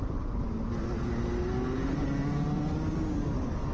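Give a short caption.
Rotax 125 Junior Max Evo kart's single-cylinder two-stroke engine at racing pace, its pitch rising through each straight and dropping for each corner, over and over.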